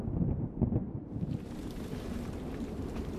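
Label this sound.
rumble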